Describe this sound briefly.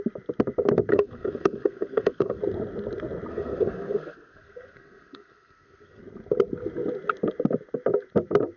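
Scuba regulator exhalations heard underwater.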